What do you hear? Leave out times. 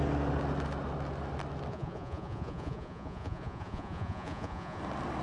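Heavy trucks, an ERF EC11 and Scania tractor units among them, driving past one after another on a wet road: diesel engines running with a low drone that swells and fades as each truck goes by, over the hiss of tyres on the wet surface.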